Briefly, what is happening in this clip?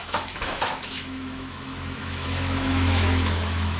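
Clicks and knocks as a motorcycle is handled.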